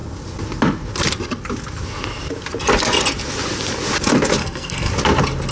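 Several sharp metallic clinks and knocks, a second or more apart, from hand tools and the battery hold-down as a car battery is unfastened and lifted out of the engine bay.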